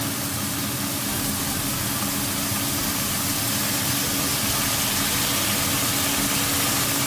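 Minced chicken and red curry paste sizzling steadily in a hot wok, an even hiss with a low steady hum underneath.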